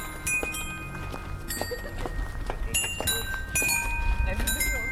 young German couple dancing on riverside sculpture
Frankfurt, Germany